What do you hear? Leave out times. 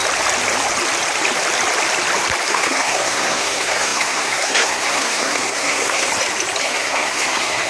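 Spring-fed stream flowing over stones and out of a small concrete channel: a steady rushing babble of water.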